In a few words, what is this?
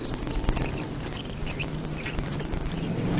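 trolling motor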